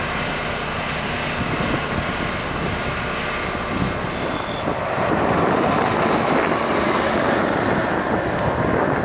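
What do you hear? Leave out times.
A heavy vehicle's engine running, with wind buffeting the microphone.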